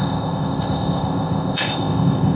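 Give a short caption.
Crickets trilling steadily.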